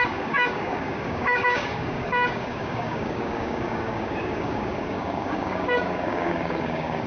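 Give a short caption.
Vehicle horns giving short toots.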